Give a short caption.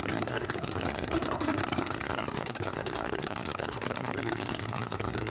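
Supercharged, nitromethane-fuelled engine of a fuel altered drag car idling steadily.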